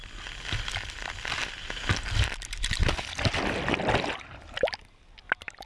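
Water splashing and sloshing for about four seconds, then dying down to scattered drips and gurgling plinks.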